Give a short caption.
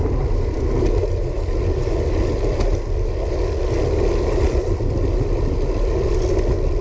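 Wind buffeting a handlebar-mounted action camera's microphone while cycling at about 16 to 18 mph on a concrete path: a loud, steady low roar.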